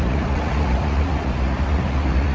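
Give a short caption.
Road traffic noise.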